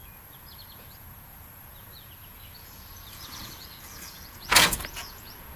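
Birds chirping over a steady low rumble of wind on the microphone, with one sudden loud thump about five seconds in, the loudest sound.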